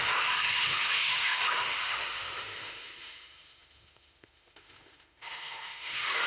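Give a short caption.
High-pressure drain jetter hose spraying water inside a PVC drain pipe, a steady rushing hiss.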